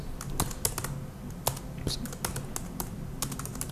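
Typing on a computer keyboard: a run of light key clicks at uneven intervals.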